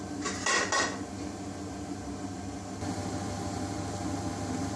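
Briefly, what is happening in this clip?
A steady low hum.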